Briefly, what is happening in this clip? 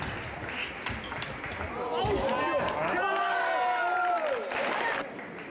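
Table tennis ball clicking off bats and the table at an irregular pace during a rally.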